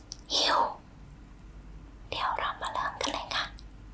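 A woman whispering close to the microphone: one short breathy phrase about half a second in, then a longer run of whispered words in the second half.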